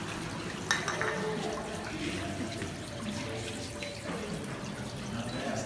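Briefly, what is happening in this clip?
Water trickling and splashing in a stone fountain baptismal font.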